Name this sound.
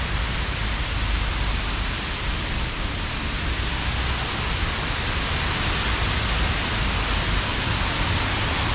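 waterfall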